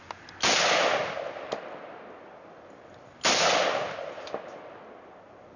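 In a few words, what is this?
rifle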